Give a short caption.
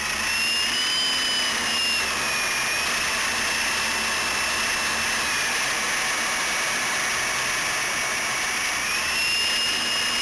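A GWS Stearman RC model biplane's electric motor and propeller running, heard from on board: a steady whine that wanders in pitch over a constant rush of air.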